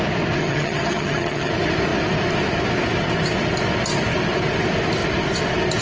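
Steady whooshing hum of a fan-like machine, unchanging throughout, with a few faint light clinks, the clearest a little past halfway, as a utensil scrapes potato batter out of a metal bowl.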